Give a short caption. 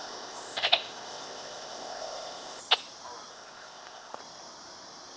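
Steady chorus of insects buzzing, high-pitched and even.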